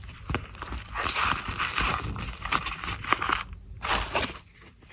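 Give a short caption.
Paper and thin plastic packaging crinkling and rustling as it is handled and unwrapped, with scattered small clicks and taps.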